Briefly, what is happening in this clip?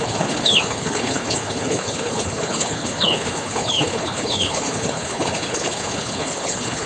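A small bird chirping over steady rain.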